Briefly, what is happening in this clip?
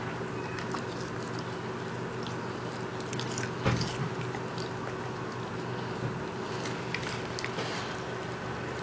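A Siberian husky's mouth sounds: sparse chewing and lip-smacking clicks after eating a sausage, over a steady background hum.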